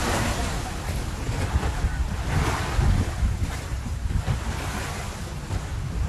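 Wind buffeting the microphone in a steady low rumble, with small sea waves washing against a rocky shore in swells that rise and fade every few seconds.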